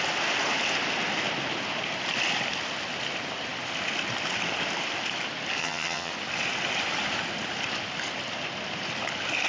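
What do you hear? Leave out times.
Sea waves washing around rocks in shallow water.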